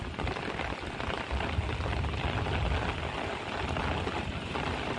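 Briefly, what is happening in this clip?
Heavy rain pouring onto a flooded street: a steady hiss of rain with traffic moving through the water.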